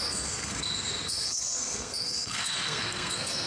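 Basketball game on an indoor gym court: the ball dribbled and players running, with many short high sneaker squeaks on the floor, all echoing in the hall.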